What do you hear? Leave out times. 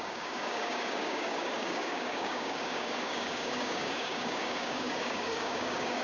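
Norfolk Southern freight train passing close by.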